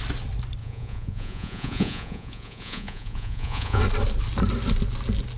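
Plastic bag rustling and crinkling while a small plastic-wrapped electric skillet temperature control is handled and unwrapped, with light knocks of handling, louder from about four seconds in.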